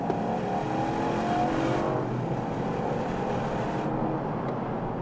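2015 Holden Caprice V's 6.0-litre L77 V8, heard from inside the cabin under hard acceleration, its note rising in pitch as the car pulls, with road noise underneath.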